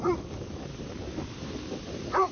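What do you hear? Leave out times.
Borzoi barking at a passing dog: a quick run of four barks.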